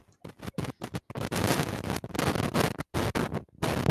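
Loud crackling, scraping noise on an open microphone in a video call: choppy bursts at first, a dense stretch through the middle, then bursts again near the end.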